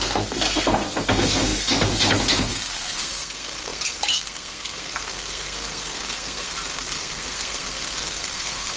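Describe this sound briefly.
Metal spatula scraping and clattering against an iron kadai as chopped onions and tomatoes are stirred and fried in hot oil, sizzling.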